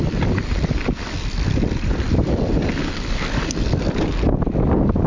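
Wind buffeting the camera microphone at speed on a fast mountain bike descent, over the crunch of knobby tyres on a dirt and gravel trail and the bike rattling over bumps. The high hiss of the wind eases about four and a half seconds in.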